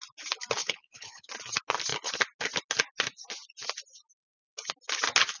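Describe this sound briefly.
A deck of tarot cards being shuffled by hand: a quick, irregular run of card clicks and slaps, with brief pauses between handfuls.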